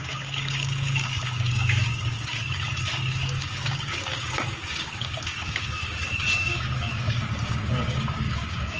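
Tap water pouring steadily into a large plastic tub, splashing onto the water already in it. A single sharp knock about four and a half seconds in, from a knife working fish on a wooden board.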